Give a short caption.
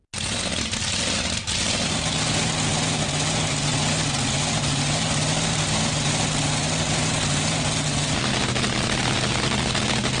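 Supercharged, nitromethane-burning top fuel drag boat engine running steadily and loudly at a warm-up.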